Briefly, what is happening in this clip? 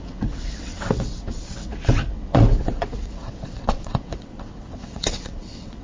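Hands handling a cardboard card box and hard plastic graded card slabs on a table: scattered knocks, taps and clicks.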